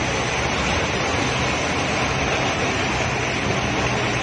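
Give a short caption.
Floodwater rushing and churning along the side of a bus as it wades through a flooded street, a loud steady wash, with the bus's engine running low underneath.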